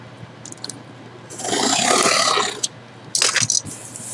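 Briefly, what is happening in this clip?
Cardboard box being opened by hand.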